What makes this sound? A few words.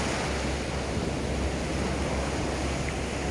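ocean waves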